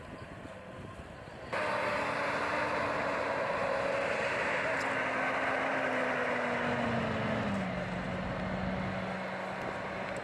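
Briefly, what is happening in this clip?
Massey Ferguson tractor's diesel engine running while it drives across tilled ground.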